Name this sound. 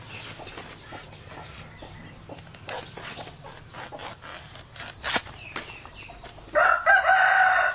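rooster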